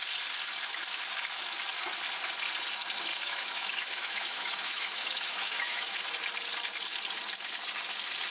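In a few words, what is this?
frying food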